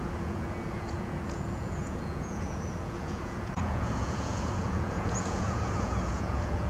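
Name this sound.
ambient noise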